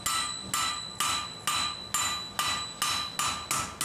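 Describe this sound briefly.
Hand hammer forging a red-hot steel blade on an anvil.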